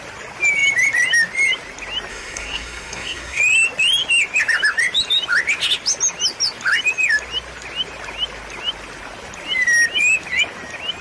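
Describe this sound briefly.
Small songbirds chirping steadily, with many short sweeping chirps and several quick rapid-fire trills, over a steady background hiss of trickling water.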